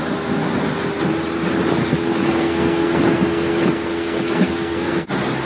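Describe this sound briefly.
Honda 15 hp four-stroke outboard motor driving the boat under way.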